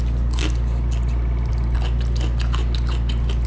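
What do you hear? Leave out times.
Close-miked chewing and crunchy biting of fried sabudana tikki (sago-pearl patties), with scattered crackly bites.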